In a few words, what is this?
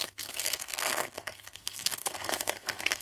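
foil wrapper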